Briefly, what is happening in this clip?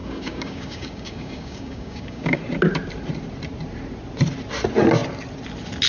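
Handling noise as a wire is fed through the engine bay by gloved hands.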